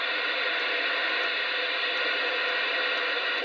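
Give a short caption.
CB radio's speaker giving a steady, loud rush of static with no station on the channel while the channels are stepped through; a few faint ticks sit on top of the hiss.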